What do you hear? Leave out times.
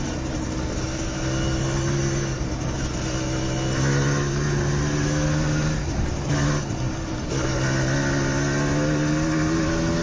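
Trail motorcycle engine running under way along a rough dirt lane. Its note climbs and drops again and again as the throttle is opened and eased.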